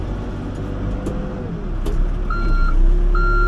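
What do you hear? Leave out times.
Compact excavator's diesel engine running under hydraulic load.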